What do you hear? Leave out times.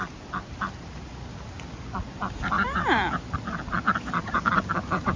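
Pekin ducks quacking.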